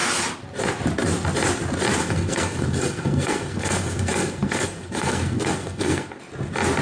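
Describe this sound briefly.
Raw green gourd being grated on a handheld metal grater.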